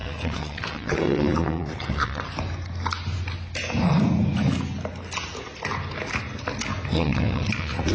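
A pit bull chewing a chunk of fruit with its mouth open: wet smacking and slurping, with short sharp clicks of teeth at an irregular pace, over a steady low hum.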